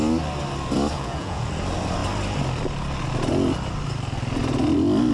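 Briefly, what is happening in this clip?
Dirt bike engine (2015 Beta 250RR) revving up and down over and over as it is ridden along a rough trail, with scattered knocks and clatter from the bike over the ground.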